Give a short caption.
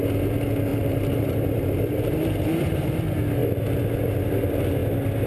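Snowmobile engine running steadily at low speed, heard up close from the rider's helmet.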